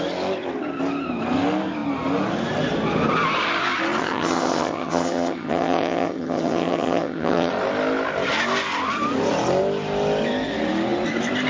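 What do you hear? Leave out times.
Cars spinning donuts on asphalt.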